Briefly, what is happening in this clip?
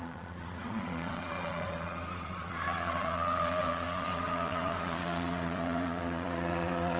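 Drift cars sliding round a track, engines revving up and down and tyres squealing, with several cars running at once so the engine notes overlap and rise and fall.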